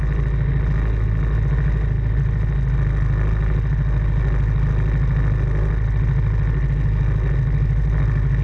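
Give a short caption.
Jersey speed skiff's inboard engine opening up and running hard, loud and up close.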